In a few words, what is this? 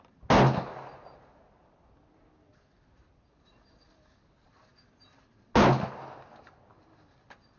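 gunshot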